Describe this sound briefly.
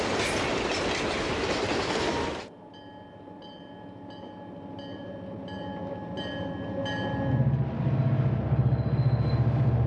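Southern Pacific diesel freight locomotives. First comes a loud close pass with rumble and clatter.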